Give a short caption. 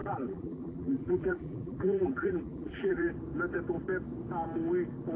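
A person talking continuously over a steady low background rumble.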